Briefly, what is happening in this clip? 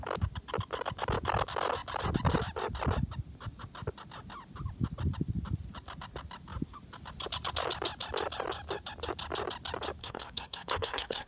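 Red squirrel chewing bird seed close up.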